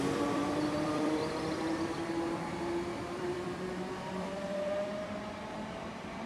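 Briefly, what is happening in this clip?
Electric multiple-unit train pulling away from the station, its traction motors whining in a stack of tones that rise steadily in pitch as it gathers speed, over the rumble of wheels on rail.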